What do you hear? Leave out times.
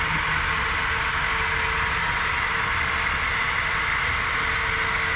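HO scale model diesel locomotives running, their LokSound sound decoders playing a steady diesel engine sound through the models' small speakers.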